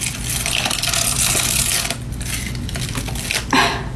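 Latex-and-toilet-paper prosthetic being peeled off the skin at the chin: a sticky, crackling tearing.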